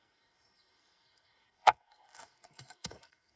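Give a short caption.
A cleaver crunching through a toasted bun with a run of crackling cuts.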